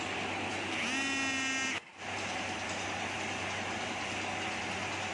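A horn-like tone, one steady pitch, sounds for about a second, then the sound drops out abruptly and a steady low hum carries on.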